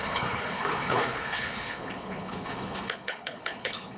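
Kitchen clatter of dishes and metal utensils: a loud knock about a second in, then a quick run of about six ringing clinks near the end.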